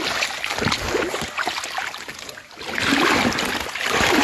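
Footsteps wading through shallow swamp water, sloshing and splashing, loudest about two and a half seconds in and again near the end.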